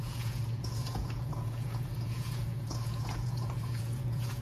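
Spiced mashed potato filling being mixed in a bowl: soft, irregular squishing with a few faint clicks, over a steady low hum.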